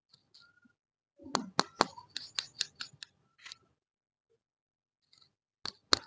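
Candy wrappers being handled by hand: a quick run of sharp crinkles and clicks, then a second short burst of crinkling near the end as a plastic-wrapped lollipop is picked up and squeezed.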